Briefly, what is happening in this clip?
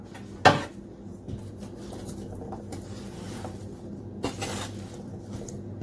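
A knife scraping food off a plastic cutting board into a cooking pot.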